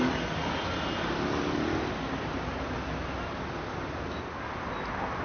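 Dense city traffic in a jam: the steady hum of many idling and slow-moving car and bus engines, with a low engine drone standing out in the first couple of seconds.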